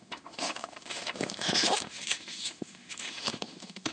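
A sheet of paper rustling and crinkling as it is handled and laid down, mixed with handling knocks and clicks on the phone; the loudest rustle comes a little before halfway.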